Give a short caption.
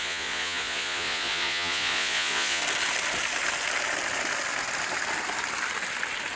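Water running in a small forest stream.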